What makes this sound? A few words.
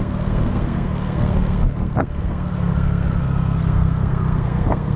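scooter engine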